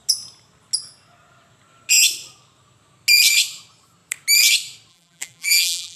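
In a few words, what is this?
lovebird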